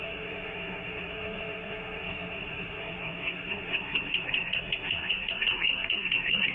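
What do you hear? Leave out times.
Steady electrical hum from the nest-cam microphone.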